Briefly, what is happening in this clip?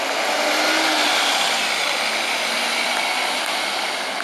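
Mercedes-Benz Sprinter ambulance driving past.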